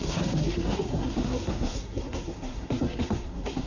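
15216 Express passenger train running, its coach wheels clattering over the rail joints in an irregular clickety-clack under a loud, continuous rumble, heard from inside a coach.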